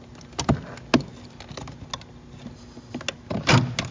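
Plastic and metal clicks and taps as needle-nose pliers squeeze the tabs of the plastic retainer clip on a Ford F-150's door-latch cable and push it free. A sharp click comes a little past a second in, and a duller knock near the end, over a faint steady hum.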